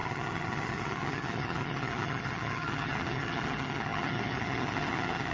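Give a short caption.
VST 135 DI power tiller's single-cylinder diesel engine running steadily under load as its rotary tiller churns a flooded paddy field to puddle it for rice.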